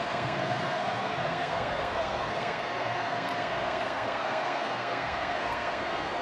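Steady, even background noise of a ballpark on a television broadcast feed, with no distinct events.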